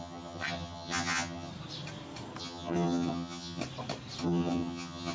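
Wooden pestle pounding in a large wooden mortar, a few dull thuds as chili-sauce ingredients are crushed, with chickens clucking in the background.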